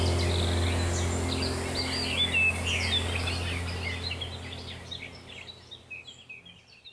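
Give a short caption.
Background track of many short bird chirps over a steady low drone, fading out steadily over the whole stretch.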